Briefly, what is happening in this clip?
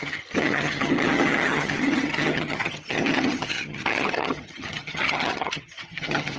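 Thin flat natural stone slabs clattering and knocking against one another as they are lifted off a stacked load on a truck bed, a dense, irregular run of sharp stone-on-stone knocks.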